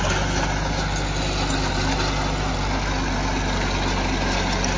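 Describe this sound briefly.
Heavy diesel engine of earthmoving machinery running steadily under load.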